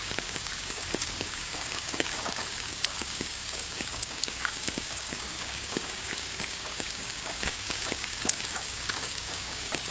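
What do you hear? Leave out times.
Steady rain falling.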